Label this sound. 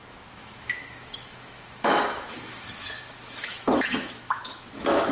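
knife sharpening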